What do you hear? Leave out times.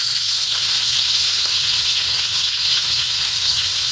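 Sliced red onions sizzling in hot mustard oil in a pan, just added, with a steady high hiss and faint scattered crackles.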